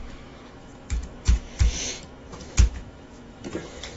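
A handful of separate sharp clicks or taps, about five spread between one and three seconds in, with a short soft hiss near the two-second mark.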